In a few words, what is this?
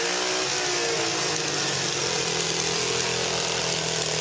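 motorcycle engine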